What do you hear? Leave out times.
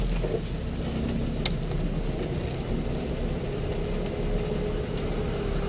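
Suzuki Samurai's engine idling, heard from inside the cabin.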